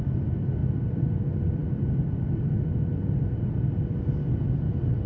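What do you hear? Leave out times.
Boeing 737-800 cabin noise in flight: a steady, loud, low roar of airflow and engines, with faint steady tones whining above it.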